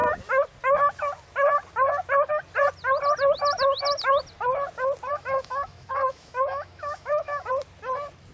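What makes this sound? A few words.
beagle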